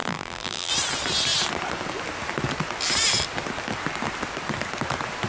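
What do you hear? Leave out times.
Heavy rain pattering on a plastic bag over the microphone: a dense, irregular stream of sharp taps.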